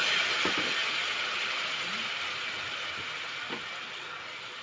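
Spice paste mixed with water sizzling in hot oil in a kadai of potatoes and cauliflower stalks. The hiss is loud at first and slowly dies down, with a couple of light knocks of a metal spatula against the pan.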